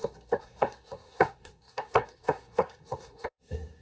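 Sharp clicks, about three a second and unevenly spaced, from hands working a small object; they stop suddenly about three and a half seconds in.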